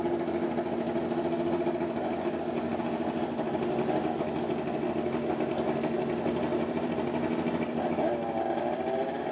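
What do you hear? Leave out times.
Drag-racing snowmobile and motorcycle engines at the starting line, revved up and down.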